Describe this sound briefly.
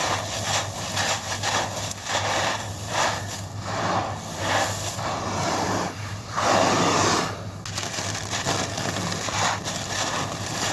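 Hands crushing molded blocks of dry coarse sand and letting the grains pour and trickle down: continuous gritty crunching and rustling, with three louder crunches spread through it.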